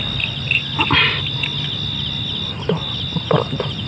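Night insects trilling in a steady high tone that breaks off for a moment near the three-second mark, with a brief sharp click about a second in and another faint short sound near the end.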